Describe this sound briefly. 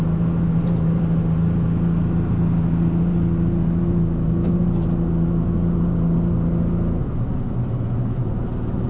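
Motorboat engine running steadily underway, with water and wind noise.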